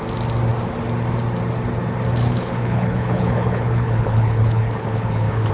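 Water from a garden hose spraying onto a car's body and windshield: a steady splashing patter, over a steady low hum.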